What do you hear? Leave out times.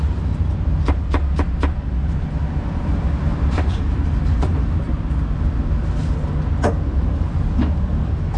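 Steady low rumble of street traffic.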